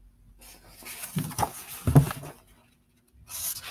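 Paper pages of a picture book rustling as the book is handled and its pages turned, with a few soft knocks. It comes in two stretches, the second, louder one starting about three and a half seconds in.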